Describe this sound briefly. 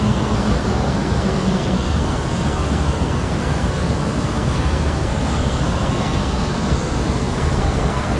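Street traffic noise with vehicles running.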